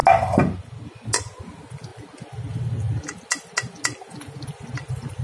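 A ceramic bowl knocking twice against the floor as it is set down, then a cat eating enoki mushrooms from it, with a few short light clicks of teeth and collar bell against the bowl.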